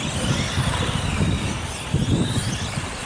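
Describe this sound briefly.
Several electric on-road RC racing cars with brushless motors lapping a track. Their high-pitched motor whines overlap, rising and falling as the cars accelerate and brake.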